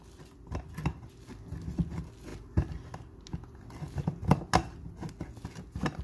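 A block of cheese being grated on a stainless-steel box grater: irregular scraping strokes, with a few sharper knocks about two and four seconds in.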